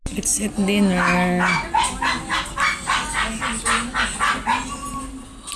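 A dog barking in a quick, even run of short barks, about three a second, starting abruptly after half a second of silence.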